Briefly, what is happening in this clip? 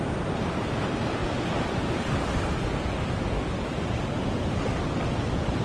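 Ocean surf washing over the shallows of a beach, a steady, even wash of breaking foam.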